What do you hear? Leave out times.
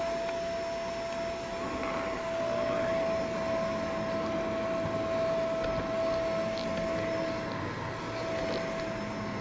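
Bissell MultiClean upright vacuum running steadily with a constant motor whine as it is pushed back and forth over carpet and a rug. A few sharp clicks and crunches come through as it picks up debris.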